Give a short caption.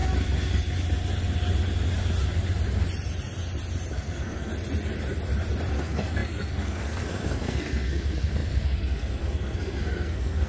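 Freight train rolling past: a steady, loud rumble of railcar wheels on the rails, with faint wheel squeals that come and go.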